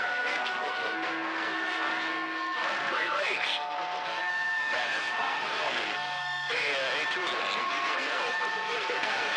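CB radio receiving 11-metre skip: a jumble of faint, overlapping distant voices in static, with steady heterodyne whistles from carriers that come and go every second or two.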